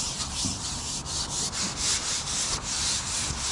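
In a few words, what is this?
fishing pole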